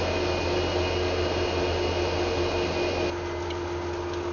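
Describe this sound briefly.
Bobcat T190 compact track loader's diesel engine running steadily under load while its soil conditioner attachment churns through turf and dirt.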